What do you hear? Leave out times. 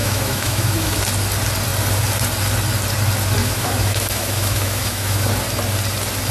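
Sirken greens and eggs frying gently in a pan: a soft, steady sizzle with scattered small pops, over a steady low hum.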